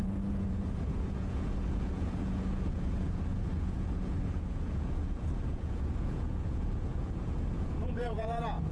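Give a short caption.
Mitsubishi Lancer Evolution's turbocharged four-cylinder engine heard from inside the cabin, pulling up through the gears with a rising pitch that drops at each upshift.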